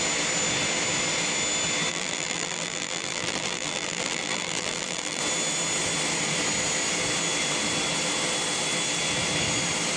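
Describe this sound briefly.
Porter-Cable 7335 random orbit sander with an 80-grit disc on a soft contour pad running steadily against the convex end grain of a wooden mallet head, its vacuum hose and a dust collector drawing air at the same time. A constant rushing noise with a steady high whine over it.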